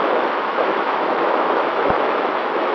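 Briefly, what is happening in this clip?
Steady rushing noise of airflow and motor from the onboard camera of a long-range FPV drone in flight, with a faint steady hum underneath.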